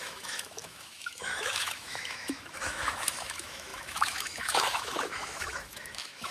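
Shallow river water splashing and sloshing in irregular bursts, busiest in the middle, as a fish weir of driven stakes is pulled apart in the stream.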